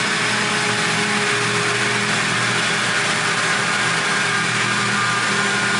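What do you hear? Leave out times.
Philco countertop blender running steadily at one speed, mixing chocolate cake batter.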